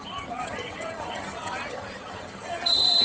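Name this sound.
whistle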